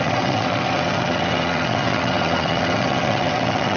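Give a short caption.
Diesel engine of a blue New Holland tractor running steadily as it drives along a field track, heard from the driver's seat.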